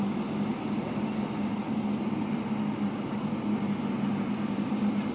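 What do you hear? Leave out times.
Steady cabin noise of a Boeing 777-300ER taxiing, heard from inside the cabin: the hum of its GE90 engines at taxi power together with the air-conditioning.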